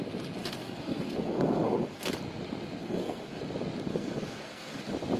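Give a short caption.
Bicycle riding along a street heard from a camera mounted on the bike: wind on the microphone and road noise, with knocks and rattles from the bike and the delivery box carried in front.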